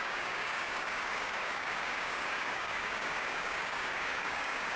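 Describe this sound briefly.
Steady, sustained applause from a concert hall audience.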